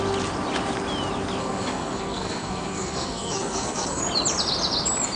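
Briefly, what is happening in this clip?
Outdoor ambience with small birds chirping.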